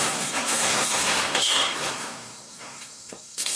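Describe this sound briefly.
Galvanized sheet-metal panel scraping, rattling and clanking against a steel-angle frame as it is fitted into place.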